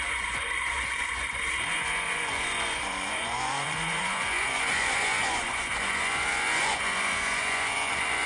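Yamaha FZ-09 motorcycle's engine revving hard as it accelerates down the strip, its pitch climbing, dropping and climbing again through the gears, over a steady rush of wind.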